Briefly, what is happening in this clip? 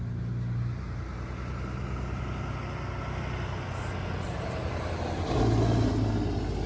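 Heavy diesel engines of a semi truck and a wheel loader working under load.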